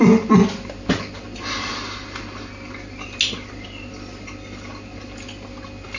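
A man's short, falling 'oh' sounds with a mouthful of food, four in the first second or so. After that he chews and breathes quietly, with one sharp breath about three and a half seconds in.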